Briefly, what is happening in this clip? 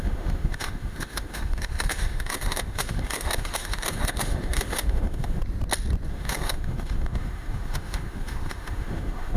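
Heavy rumble of wind and handling on a body-worn camera microphone while the wearer runs.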